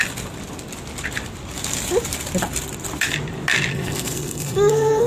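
Small seashells clicking and knocking against a plastic bowl and tabletop as they are handled: a few sharp separate clicks, the loudest near the start and twice more past the middle. A short voice sound rising in pitch near the end.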